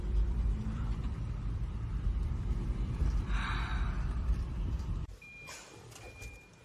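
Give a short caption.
Car driving, heard from inside the cabin.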